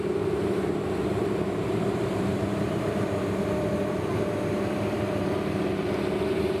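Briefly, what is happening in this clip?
Engine of the small passenger ferry No. 18 Wakato Maru running steadily with an even, low hum.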